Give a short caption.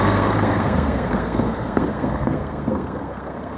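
Class 170 diesel multiple unit moving away: a low diesel engine hum and rolling wheel noise that fade steadily.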